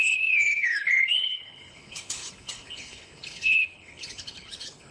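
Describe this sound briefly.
White-rumped shama singing.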